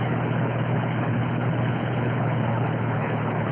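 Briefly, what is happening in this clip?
Diesel engine of a John Deere tractor-mounted mini harvester running steadily under load while it cuts paddy.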